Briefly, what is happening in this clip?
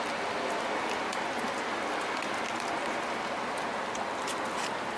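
An orange tabby cat eating off the ground, chewing with a few faint, sharp crunches over a steady low hiss.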